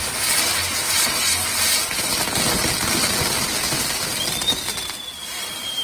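Castillo fireworks tower burning: its fountains and spinning wheels hiss and crackle steadily. About four seconds in, a thin high whistle starts and slowly falls in pitch.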